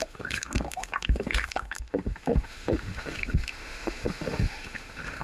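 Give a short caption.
Shallow surf sloshing and splashing around a waterproof camera housing, with many irregular knocks and bumps.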